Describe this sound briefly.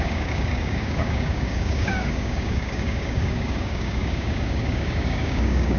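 Heavy diesel engines of a concrete mixer truck and a Gomaco slip-form paver running.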